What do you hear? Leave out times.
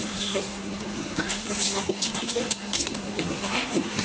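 Gloved hands pulling apart and picking at a sauce-soaked sheep's head on a plate: sticky, wet handling noises, crinkling plastic gloves and scattered clicks and taps on the plate, with eating sounds. A steady low hum runs underneath.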